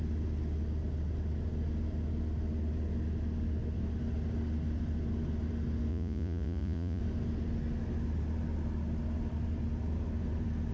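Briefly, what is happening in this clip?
Light airplane's engine and propeller running steadily in flight, heard from inside the cabin as a constant, unchanging low drone.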